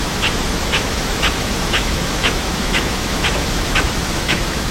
Malton, UK - potato irrigation ...
potato irrigation ... bauer rainstar e41 with irrigation sprinkler ... xlr sass on tripod to zoom h5 ... absolutely love it ...
North Yorkshire, England, United Kingdom, 16 July